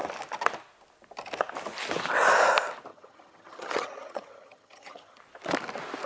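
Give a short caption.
Weighted squats with a pack of bottled water.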